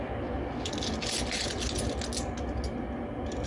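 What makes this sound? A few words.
hand tools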